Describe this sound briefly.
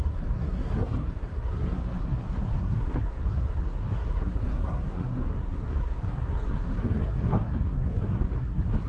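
Wind buffeting the microphone while riding a moving e-bike: a loud, steady low rumble with a few faint knocks.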